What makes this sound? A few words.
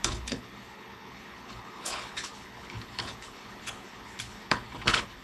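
pliers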